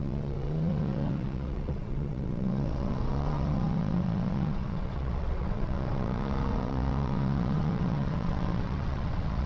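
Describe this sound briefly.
BMW E92 M3's S65 V8 with an M Performance exhaust, heard from inside the cabin while revving and accelerating.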